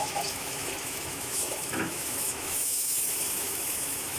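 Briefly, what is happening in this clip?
Plastic spatula stirring and scraping through a watery fish curry in a nonstick frying pan.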